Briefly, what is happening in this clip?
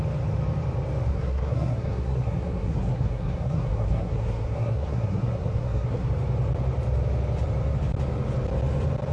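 Cabin noise of a moving city bus: a steady low rumble of engine and road.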